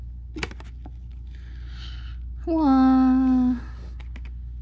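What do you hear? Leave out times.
Rustling and a short tearing noise from a paper-lidded instant cup noodle being opened.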